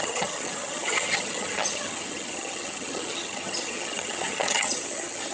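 Steady high-pitched drone of insects, with a few light clicks and knocks scattered through it, the sharpest about two seconds in and just before the end.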